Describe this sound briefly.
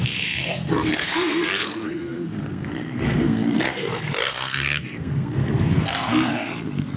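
Motocross dirt bike engines running and revving hard around the track, rising and falling as the bikes pass, mixed with spectators' voices.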